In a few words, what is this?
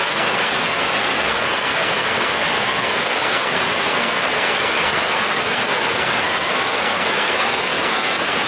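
wren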